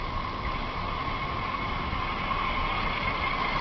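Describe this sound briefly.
Drift trikes' hard-sleeved rear wheels rolling and sliding down an asphalt road.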